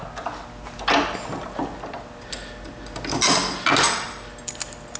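Metal handling noise from a steel motorcycle gear shift lever being worked loose and taken out of a bench vise: a few short scrapes and clinks, the loudest two about three and three and a half seconds in, then a few small clicks.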